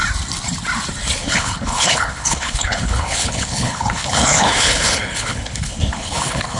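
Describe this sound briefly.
American Bully puppies playing with an adult dog, giving three brief, sharp dog sounds spread through.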